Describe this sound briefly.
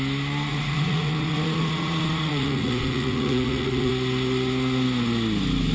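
Yamaha Waveblaster 701 jet ski's two-stroke twin engine running under way, its revs rising and falling as the throttle is worked.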